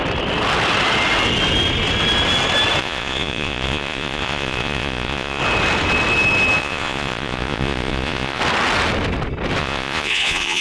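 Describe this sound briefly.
Wind rushing over the rocket's onboard camera microphone as it descends under its main parachute, a steady noise.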